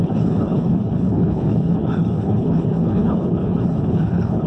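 Airliner cabin noise heard from a window seat: a steady low drone of the aircraft's engines.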